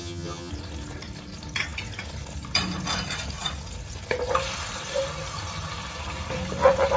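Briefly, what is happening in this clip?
Sauce sizzling and bubbling in a nonstick wok.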